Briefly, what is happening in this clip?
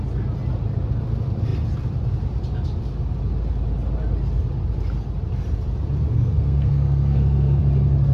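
Cabin sound of a 2019 New Flyer XD60 articulated diesel bus on the move: a steady low engine and drivetrain drone with road noise.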